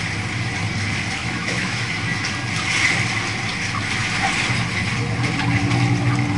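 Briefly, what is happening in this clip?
Canal tour boat's engine running steadily under way, with water washing along the hull.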